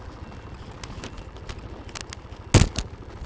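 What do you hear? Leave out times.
Lavalier microphone being handled and adjusted: scattered sharp knocks and rubbing clicks.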